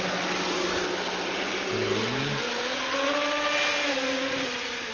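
Battery-electric motor of a radio-controlled speedboat whining at speed, over a steady hiss. The pitch rises about two seconds in and falls away near the end.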